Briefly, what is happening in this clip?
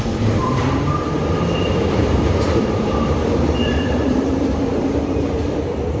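Glasgow Subway train pulling out of a station.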